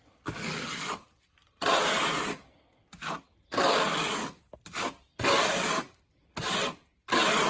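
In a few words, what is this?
trowel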